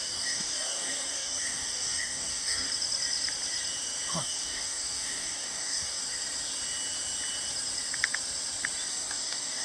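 Tropical rainforest insects buzzing steadily, with a short chirp repeating every half second or so. About four seconds in a single call slides down in pitch, and several sharp ticks come near the end.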